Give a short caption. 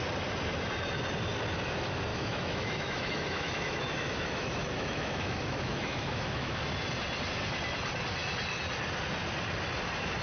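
Double-stack container train rolling past at speed: a steady, loud rumble of steel wheels on rail from the passing well cars, with a thin, wavering high wheel squeal running through it.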